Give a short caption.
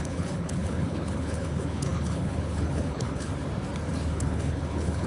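Knitting needles clicking and scraping softly as stitches are worked in yarn, in scattered light ticks over a steady low hum.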